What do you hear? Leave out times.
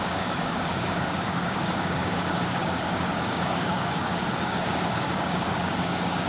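Yanmar 82 rice combine harvester running steadily while it cuts rice, heard from the operator's seat: a constant diesel engine hum mixed with the rattle of the cutting and threshing machinery.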